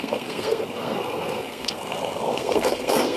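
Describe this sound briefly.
Eating sounds: wooden chopsticks clicking against a porcelain bowl as food is picked out and eaten.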